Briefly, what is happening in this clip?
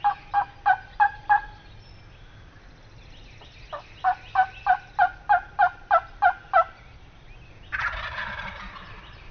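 A hunter's turkey call yelping in two quick runs of loud, evenly spaced notes.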